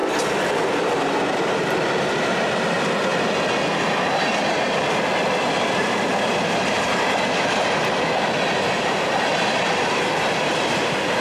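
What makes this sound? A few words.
freight train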